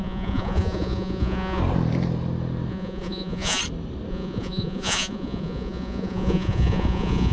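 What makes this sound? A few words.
camera shutter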